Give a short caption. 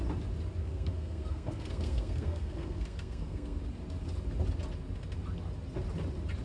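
Coach's engine and road noise inside the cabin, a steady deep rumble as the bus crawls along a rough, broken road, with scattered knocks and rattles from the bodywork.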